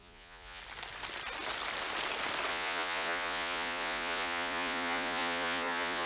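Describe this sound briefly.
A huge open-air crowd applauding.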